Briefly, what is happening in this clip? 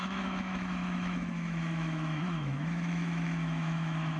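2008 Yamaha R1's inline-four engine running hard on track, its pitch rising and falling through the corners, with a few quick dips where it changes gear.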